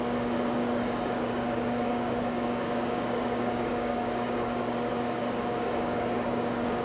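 Bertan 210-01R high-voltage power supply running: a steady electrical hum with two clear tones over an even fan-like hiss, holding unchanged while the output voltage is turned up.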